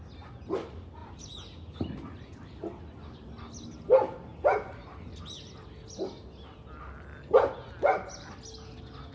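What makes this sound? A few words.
dog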